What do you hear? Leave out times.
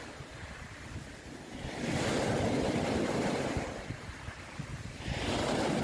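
Sea waves washing in and drawing back.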